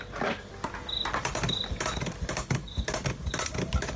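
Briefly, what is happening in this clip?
Block of cheese being grated by hand on a flat metal grater over a stainless steel bowl: a quick, irregular run of scraping strokes and clicks.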